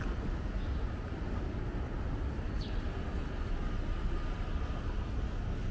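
Outdoor city ambience: a steady low rumble with a few faint, short high chirps, and voices coming in near the end.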